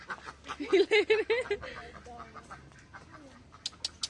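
Domestic ducks quacking: a quick run of about six loud quacks about a second in, then quieter calls.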